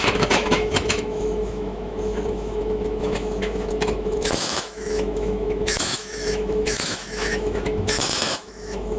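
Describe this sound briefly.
Steel brake discs and bike parts clinking, knocking and scraping against a steel welding table as they are positioned, over a steady hum.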